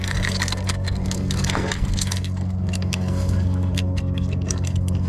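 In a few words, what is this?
trap chain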